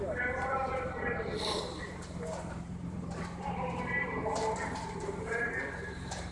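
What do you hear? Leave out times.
Voices talking on and off, with a few sharp knocks.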